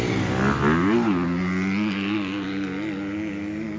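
Dirt bike engine revving hard through deep mud: the pitch swoops up and back down about a second in, then holds at steady high revs.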